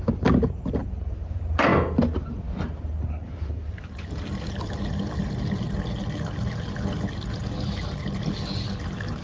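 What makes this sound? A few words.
pouring liquid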